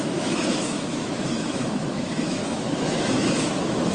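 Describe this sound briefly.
Double-stack intermodal freight train's container well cars rolling past at speed: a steady, loud rumble of steel wheels on rail with irregular sharp clicks and clanks from the wheels and couplers.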